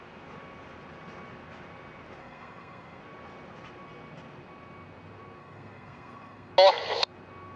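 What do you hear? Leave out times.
A Brandt road-rail truck's engine and the steel wheels of the gondola it is moving, rolling along yard track with scattered clicks over the rail joints.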